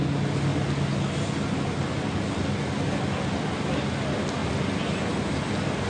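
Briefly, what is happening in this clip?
A vehicle engine running at a steady low speed, a constant low hum over an even rushing road noise.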